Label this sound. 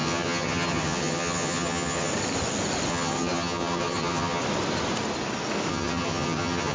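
insects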